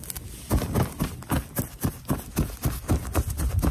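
A rapid run of evenly spaced thumps, about four a second, starting about a second in.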